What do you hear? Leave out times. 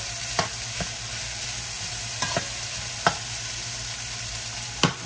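Shrimp, vegetables and rice frying in a hot nonstick skillet with a steady sizzle, broken by scattered sharp taps and scrapes of a spatula and pot against the pan as the rice is added and stirred in.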